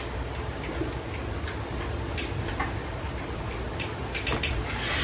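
Fine-tip ink pens ticking and scratching on paper in short strokes, a light irregular patter of small clicks. About four and a half seconds in there is a longer, scratchy rustle of hand and paper.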